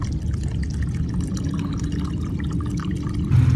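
Water trickling and dripping in a small koi pond, with fine little drips and splashes over a steady wash.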